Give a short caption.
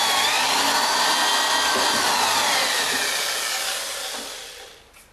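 Corded electric drill boring a hole through a PVC pipe: after a few light knocks.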